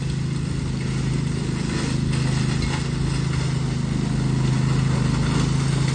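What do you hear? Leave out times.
Rabbit Mower RM983X ride-on brush mower running under load.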